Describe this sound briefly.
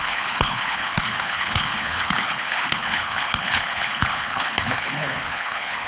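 Audience applauding steadily.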